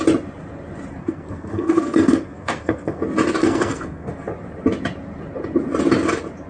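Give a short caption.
A cat biting and chewing the corner of a cardboard box: crunching of cardboard in about four short bouts.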